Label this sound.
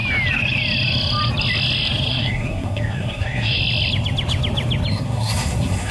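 songbird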